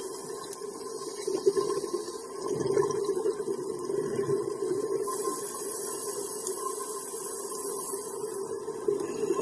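Underwater ambience heard through a dive camera: a steady muffled hiss with swells of scuba exhaust bubbles rising from the divers' regulators.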